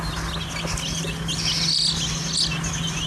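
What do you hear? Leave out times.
Young chicks peeping over and over, a stream of short high peeps.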